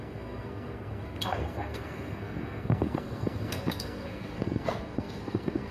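Metal tools and equipment clinking and knocking as they are handled and set down, a scatter of sharp clicks over a steady low hum.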